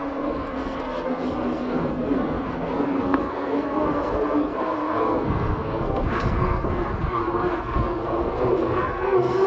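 Fat-bike tyres rolling along a wooden boardwalk: a steady droning hum over a low rumble that wavers with speed, with a few sharp clicks just after the start.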